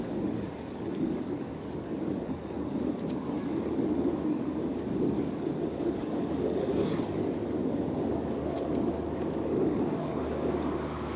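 Steady wind rumble on a bicycle-mounted action camera while riding, mixed with the noise of cars driving past on the road alongside; a vehicle's low engine hum joins near the end.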